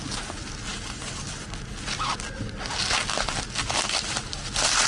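Bubble wrap being unwrapped by hand: a run of irregular plastic crackles that gets busier and louder in the second half.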